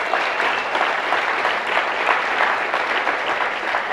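Audience applauding: many hands clapping in a dense, steady patter that eases slightly near the end.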